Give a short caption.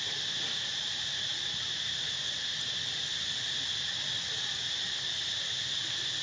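Steady, unbroken high-pitched drone of an insect chorus in forest.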